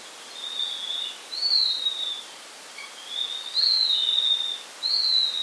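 A wild songbird singing a run of clear, high whistled phrases, most of them sliding downward in pitch, over a faint steady background hiss.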